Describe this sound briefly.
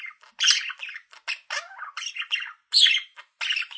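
Budgerigars' warbling chatter, running on without a break and studded with sharp chirps and squawks.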